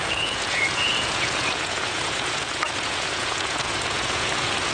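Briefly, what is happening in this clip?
Spicy seafood hot pot boiling in a foil-lined pan over a portable gas burner: a steady bubbling hiss with clusters of short high-pitched pops.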